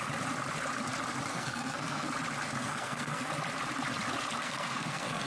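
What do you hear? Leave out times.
Small garden waterfall: water trickling and splashing through a gap in a low stone wall into a pond.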